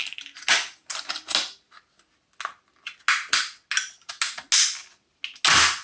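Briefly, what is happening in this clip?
Plastic casing of a laptop battery pack being pulled apart by hand: a string of sharp clicks and cracks as the casing's clips and glued joins give way.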